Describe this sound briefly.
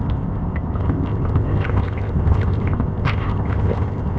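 Water lapping and small irregular splashes around a paddle board on a river, over a steady low rumble.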